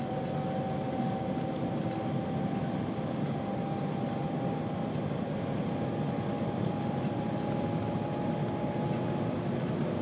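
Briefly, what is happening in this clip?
Cabin noise of the Shanghai Maglev train at speed.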